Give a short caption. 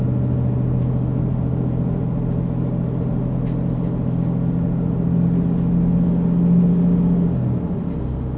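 Mercedes-Benz O 530 G Citaro articulated bus engine and Voith automatic gearbox, first running low and steady.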